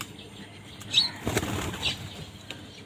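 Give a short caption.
House crows feeding on grain spread over concrete: wings flapping as they hop and jostle, with sharp clicks of beaks pecking the ground and a few short high chirps.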